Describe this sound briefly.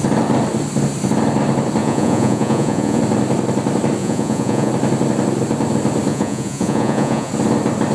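Suzuki LTR450 single-cylinder four-stroke engine running steadily on an engine dyno.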